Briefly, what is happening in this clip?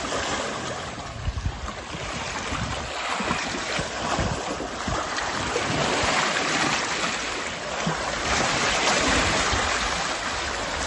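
Water splashing and sloshing as African elephants wade and move about in a lake, with wind buffeting the microphone in low rumbling gusts.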